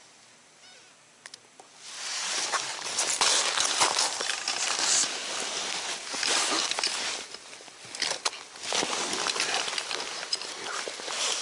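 Crunching, scraping and rustling right at the microphone as a metal gaff is worked into an ice-fishing hole, with many sharp clicks and cracks. It starts about one and a half seconds in and is loudest a couple of seconds later.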